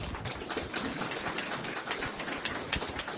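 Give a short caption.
Audience applauding: a dense stream of hand claps that starts suddenly and goes on steadily.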